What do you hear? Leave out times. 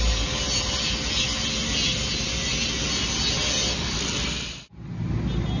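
Angle grinder with an abrasive disc grinding old paint and rust off the steel cylinder of a hydraulic jack: a steady motor whine under a loud scraping hiss of disc on metal. The sound breaks off briefly a few times and picks up again.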